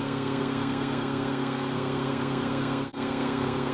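Motorboat engine running at a steady speed while towing a tube, with a steady rush of wind and wake water over it. The sound drops out for a split second about three seconds in.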